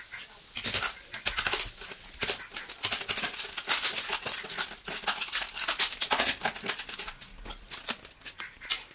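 Insulated electrical wires being handled and pulled at an open distribution board: a busy, irregular run of light clicks and rustles.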